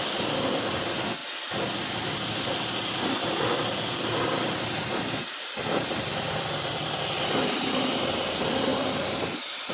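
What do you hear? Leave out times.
End mill on a CNC vertical machining center cutting a pocket in a metal block, a steady hissing cut.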